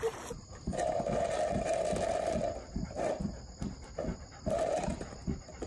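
A dog giving a drawn-out whining call of about two seconds, then two shorter ones.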